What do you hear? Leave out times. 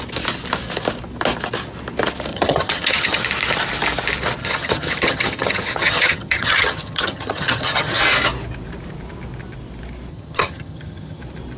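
Stiff 67 lb paper petals rustling and crinkling as they are handled and pressed together, with scattered sharp taps and clicks.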